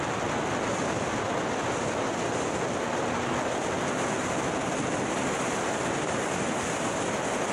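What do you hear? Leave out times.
Steady rush of wind on the microphone of a camera riding on a moving motorbike, with the motorbike's engine faint underneath.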